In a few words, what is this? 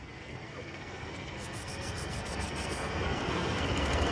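cat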